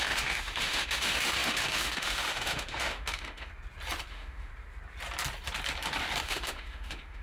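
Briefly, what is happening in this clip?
Brown paper bag crinkling and rustling as gloved hands fold and pull it open around a football.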